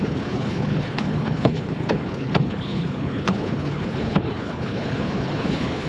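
Cleaver chopping grilled chicken on a round wooden chopping board: about six sharp knocks at irregular gaps over a few seconds, over a steady hum of street traffic.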